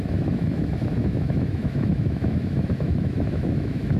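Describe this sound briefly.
A steady, loud, low rumbling noise with no distinct tones or beats.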